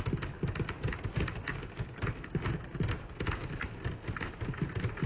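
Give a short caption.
Many small billiard balls rolling and clacking against one another and a plastic tub.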